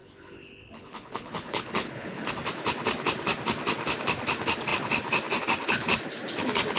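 Raw mango being grated on a stainless-steel box grater: rapid, even rasping strokes, about four a second, starting about half a second in.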